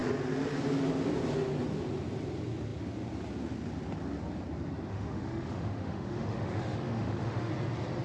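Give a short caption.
A field of open-wheel dirt-track race cars racing under green, their engines running hard together.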